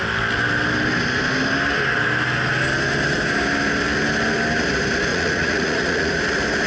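Suzuki DR-Z400SM single-cylinder four-stroke engine accelerating, its revs climbing, dropping once at an upshift about three seconds in, then climbing again, under steady wind noise. Later in the stretch the engine tone sinks into the wind rush.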